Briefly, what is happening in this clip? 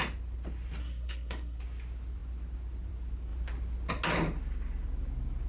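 Scattered knocks and clatters of objects being handled and moved at a counter.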